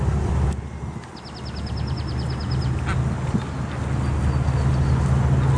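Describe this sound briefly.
Domestic ducks and geese quacking and calling over a steady low hum.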